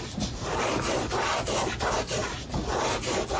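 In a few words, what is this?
paintbrush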